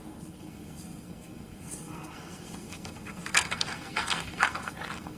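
Hands sorting through a pile of plastic board-game miniatures and their plastic packaging. The sound is light clicks, clacks and crinkles, starting about two and a half seconds in after a faint quiet start, with the sharpest click about three and a half seconds in.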